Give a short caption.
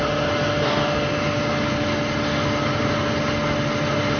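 CNC automatic metal band saw running its programmed cutting cycle.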